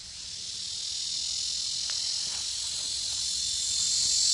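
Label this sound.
insects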